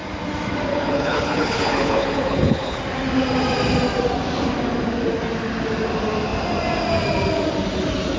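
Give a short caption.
ScotRail electric multiple unit running in along the platform close by, its wheels rumbling under a cluster of whining tones that fall steadily in pitch as the train slows.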